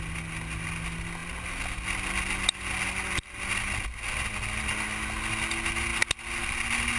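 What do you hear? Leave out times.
Toyota Corolla GT-S engine driven hard through an autocross course. Its pitch rises several times as it accelerates and falls back as it lifts off and brakes for the cones. This is heard through heavy wind and tyre noise at a camera mounted low beside the front wheel, with occasional short knocks.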